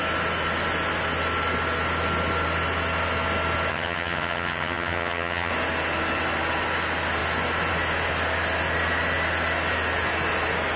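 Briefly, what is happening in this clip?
Manitowoc 14000 crawler crane's diesel engine running steadily, a low drone with a steady whine over it, as the crane works its rock grapple.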